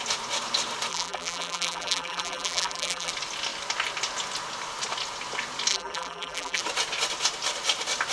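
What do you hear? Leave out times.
Raw potato grated by hand on the coarse side of a metal box grater: a steady run of quick rasping strokes.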